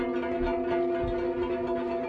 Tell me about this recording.
Stazione Topolo 1999, resonance ensemble, Italy